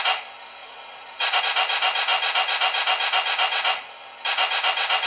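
MTH PRR E6 model locomotive's onboard sound system playing a standing-still effect: rapid raspy pulses in bursts of about two seconds, separated by pauses of about a second.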